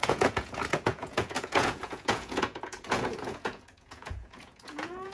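Stiff clear plastic packaging crinkling and crackling as a blister tray holding slime pots is pulled open, a quick run of crackles for about four seconds. A voice comes in near the end.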